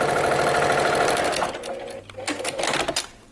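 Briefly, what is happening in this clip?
Domestic sewing machine stitching a diagonal seam through two strips of cotton bias binding, in two runs.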